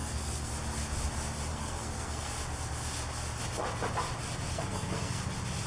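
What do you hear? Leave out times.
Microfibre cloth rubbing over the inside barrel of an alloy wheel in repeated wiping strokes.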